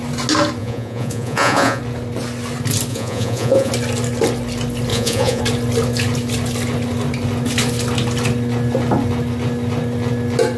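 Aluminium pan being scrubbed with a sponge and rinsed under a running tap in a stainless-steel sink, with a few sharp clanks of the pan. Under it, a small agitator washing machine (tanquinho) hums steadily.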